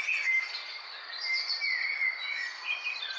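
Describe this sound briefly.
Chorus of several songbirds singing and calling over one another: quick chirps and warbled phrases overlapping densely, with a few lower whistled notes.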